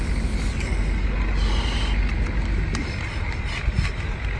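Steady low outdoor rumble, with a few faint clicks as a cooked red crab's shell and legs are broken apart by hand. A brief high squeak comes about two seconds in.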